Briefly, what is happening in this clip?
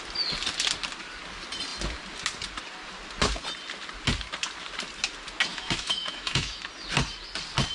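A machete chopping into a woody tree root.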